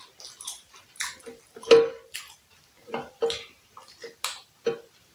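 A roast turkey crown being pulled apart by hand: irregular wet, sticky clicks and smacks of meat and skin tearing, the loudest about one and a half seconds in.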